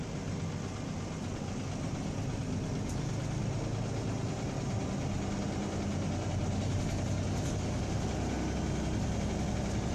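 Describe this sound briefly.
Cabin sound of a MAN-chassis Alexander Dennis Enviro300 single-deck bus under way: its diesel engine running with a steady drone.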